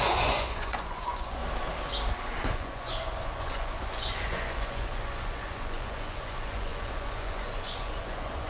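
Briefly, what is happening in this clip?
The MGB's pushrod four-cylinder engine cranked over on its starter motor with the spark plugs removed. It turns over at a steady rhythm without firing, the cranking for a compression test.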